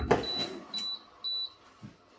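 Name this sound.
steam press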